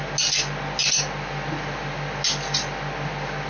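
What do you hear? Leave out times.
Metal spatulas tapping, chopping and scraping on a rolled-ice-cream cold plate in sharp, irregular clicks.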